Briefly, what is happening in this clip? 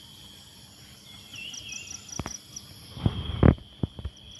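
Insects chirping.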